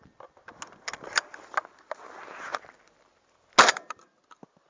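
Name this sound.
shotgun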